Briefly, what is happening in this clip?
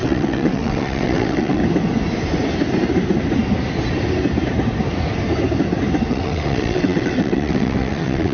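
Freight train of empty intermodal well cars rolling past at speed: a steady rumble of steel wheels on the rails, with clickety-clack.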